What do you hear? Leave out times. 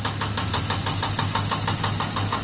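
Small crawler bulldozer's diesel engine running steadily under load as it pushes soil.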